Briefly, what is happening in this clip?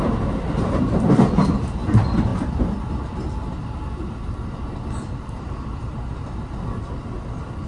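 Running noise heard inside a moving electric train: a steady low rumble with wheels clattering over the rails.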